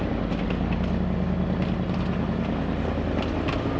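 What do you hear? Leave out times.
Two-car diesel railcar set running past.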